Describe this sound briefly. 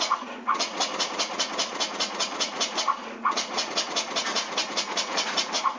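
LX-P800 soft-silicone label dispensing machine running.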